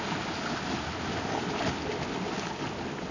Dubrovnik Rocky Beach Sea by the Wall 02
Recorded at the beach of the City Wall of Dubrovnik, Croatia
Adriatic, Beach, Croatia, Dubrovnik, Ocean, Rocks, Sea, Splash, Summer, Wall, Water, Waves